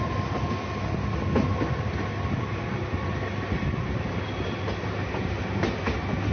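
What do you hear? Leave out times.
Passenger train coach running at speed, heard from its open doorway: a steady rumble of wheels on rail with clickety-clack over the rail joints.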